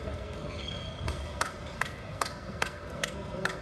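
A series of seven sharp, evenly spaced taps, about two and a half a second, over the background chatter of a large hall.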